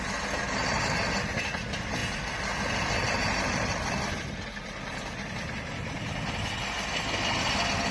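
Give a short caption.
KAMAZ-43118 truck's V8 diesel engine running hard while the truck works through deep snow, its note swelling and easing several times.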